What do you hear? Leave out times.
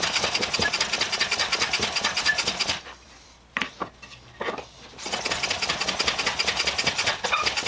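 Hand plane on a shooting board shaving end grain: runs of quick strokes with a dry, rasping hiss, broken by short pauses and single strokes.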